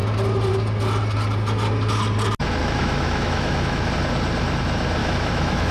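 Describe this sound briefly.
Farmall 656 tractor engine running steadily with a manure spreader hitched.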